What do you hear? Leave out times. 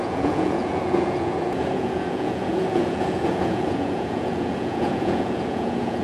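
Diesel power pack of a self-propelled modular transporter running steadily while the multi-axle heavy-haul trailer creeps along under load, a continuous even drone with no change in pitch.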